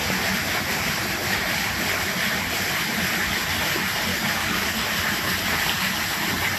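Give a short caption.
Small garden fountain spraying into a pool.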